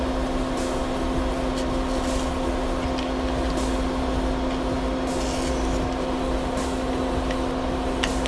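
A steady machine hum: a low drone with a held mid-pitched tone, unchanging throughout. A few faint light clicks of small plastic parts being handled come over it.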